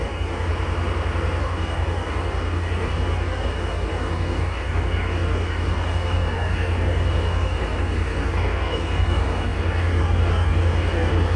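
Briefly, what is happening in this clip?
Diesel engines of an approaching coal train led by an M62M and a 15D locomotive working in tandem: a steady low drone that grows gradually louder as the train draws nearer.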